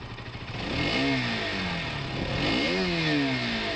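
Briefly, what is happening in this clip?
A motor engine revving up and down, its pitch falling and rising again several times.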